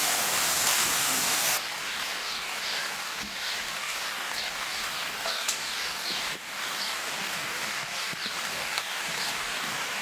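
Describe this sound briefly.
Steady rain falling and pattering.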